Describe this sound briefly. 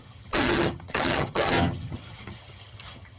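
Power drill running in short bursts, driving screws as furniture is fixed in place: one brief burst.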